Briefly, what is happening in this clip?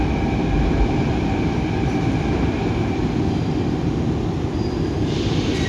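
Athens metro electric train pulling out of an underground station.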